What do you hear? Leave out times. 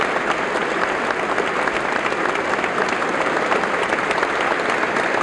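Sustained applause from a large crowd of standing legislators, steady throughout, with voices calling out over the clapping.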